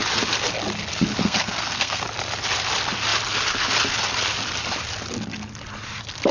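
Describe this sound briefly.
Plastic-gloved hand rubbing flour over a whole raw chicken in a metal bowl.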